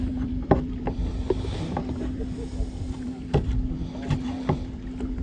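Fishing boat at sea: a steady low engine hum under wind and water noise, with a few scattered short knocks.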